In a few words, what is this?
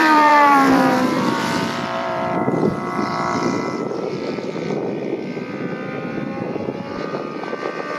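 model aircraft engine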